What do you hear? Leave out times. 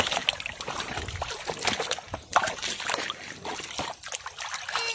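Hands splashing and sloshing through shallow, muddy pond water.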